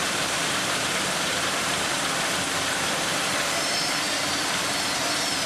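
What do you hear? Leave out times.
Ustunkarli UHM 140 H log bandsaw sawing a log fed on its hydraulic carriage.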